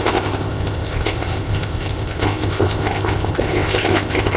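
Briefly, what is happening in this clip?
Used engine oil running in a steady stream from the sump drain hole and splashing into a drain pan, with a continuous pouring, spattering sound.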